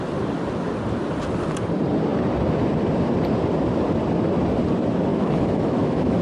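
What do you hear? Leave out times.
Shallow, fast-flowing muddy river water rushing and swirling around the legs of people wading through it.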